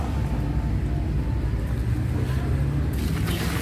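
A steady low rumble runs throughout. About three seconds in, water starts pouring out of a knapsack sprayer's tank and splashing onto tiles with a loud rushing splash.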